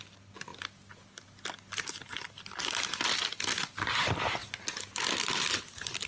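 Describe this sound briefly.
Clear plastic zip-top bags crinkling and rustling in irregular bursts as cut okra is scooped by hand from a plastic colander into a bag.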